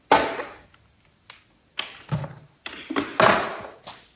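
A handful of sharp knocks and taps, each dying away quickly, from a motorcycle front fender and its mounting bolts being handled and test-fitted to the fork. The loudest knock comes about three and a half seconds in.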